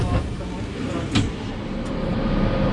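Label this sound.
train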